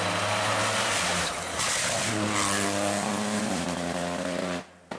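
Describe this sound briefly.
Rally cars at full throttle on a tarmac stage, one after another. Each engine climbs in pitch through the gears and drops at every upshift as the car rushes past. There are three loud passes, and the sound cuts off abruptly between them.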